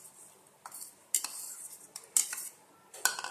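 A metal spoon scraping and clinking in a stainless steel bowl as bottle gourd is stirred into thick curd, with several sharp taps among softer scraping.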